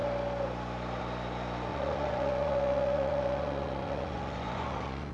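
Electric drill running as it bores a hole through a wooden 1x2 brace, a steady whine; it stops about five seconds in.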